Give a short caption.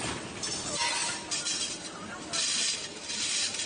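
Roll forming machine for drawer-slide channels running, with repeated irregular bursts of metallic clanging and clattering from its press and the formed steel channel.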